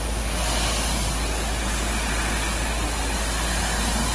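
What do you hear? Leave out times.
Doff superheated steam cleaner lance spraying onto concrete patio tiles: a steady jet hiss with a low rumble underneath.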